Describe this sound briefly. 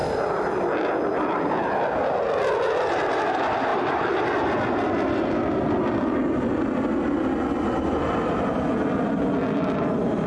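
F-22 Raptor's twin turbofan jet engines heard from the ground as the fighter flies its display.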